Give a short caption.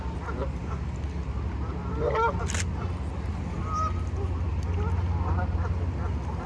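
A flock of Canada geese honking, many short calls overlapping.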